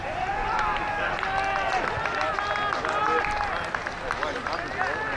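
Players calling and shouting to each other across an open football ground: many short, distant, unintelligible calls overlapping, with a low rumble near the end.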